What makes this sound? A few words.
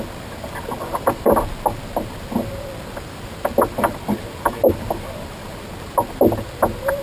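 kayak hull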